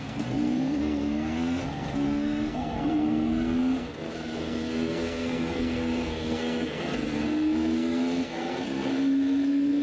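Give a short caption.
Dirt bike engines revving up and down, the pitch rising and falling with the throttle as the riders hold wheelies.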